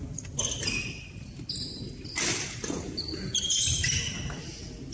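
A doubles badminton rally: sports shoes squeak sharply on the hall floor several times as players move, mixed with the crisp smacks of rackets hitting the shuttlecock.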